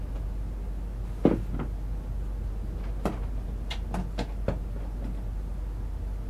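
Flash cards being handled in a card stand: a few light knocks and clicks as one card is pulled out and the next set in, over a steady low hum.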